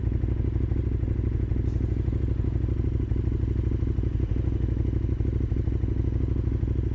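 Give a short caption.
KTM motorcycle engine idling steadily.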